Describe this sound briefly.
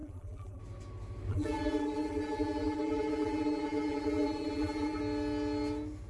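Horn of an EMD GT46PAC (WDP4) diesel locomotive heard from inside the cab, sounding long blasts.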